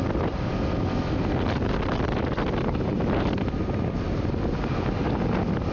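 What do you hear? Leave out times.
Yamaha NMAX scooter's single-cylinder engine running low.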